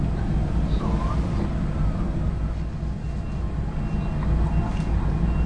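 Steady low rumble of heavy diesel machinery running during log loading at the ship's side.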